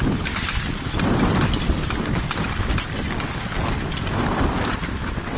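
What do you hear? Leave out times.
Ice skates' blades scraping and cutting the ice in strokes as a pack of marathon skaters skates at speed, with many short sharp ticks throughout.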